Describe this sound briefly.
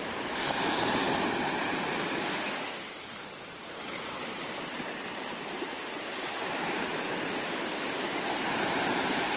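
Sea surf breaking on a sandy beach.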